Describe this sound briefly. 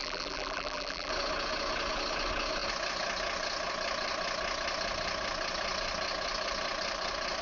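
A fire engine driving past with its engine running, the sound broken by several abrupt cuts.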